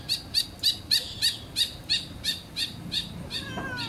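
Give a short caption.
An animal call.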